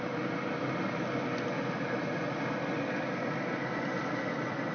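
Traeger pellet smoker's fan running with a steady whir.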